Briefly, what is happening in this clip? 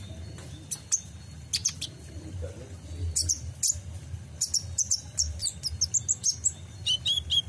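Male kolibri ninja sunbird singing: bursts of very high, rapid chirps and trills, one after another, with short pauses between phrases.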